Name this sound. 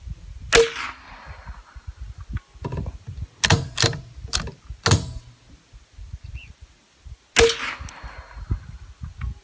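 rifle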